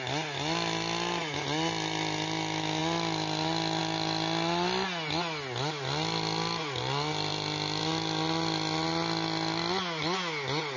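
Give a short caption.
Stihl MS 661 two-stroke chainsaw running at full throttle while ripping lengthwise through a log to cut boards.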